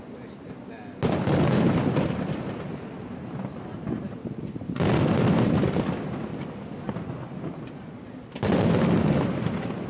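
Fireworks display: three loud aerial shell bursts, about a second in, about four and a half seconds in and near the end. Each is a sudden boom that dies away over a second or two, with quieter rumble between them.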